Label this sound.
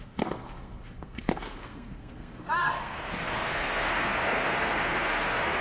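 tennis rally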